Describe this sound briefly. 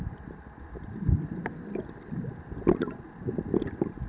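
Muffled underwater noise: water sloshing and gurgling in irregular low surges with occasional knocks, as heard through an underwater camera's housing, over a faint steady high whine.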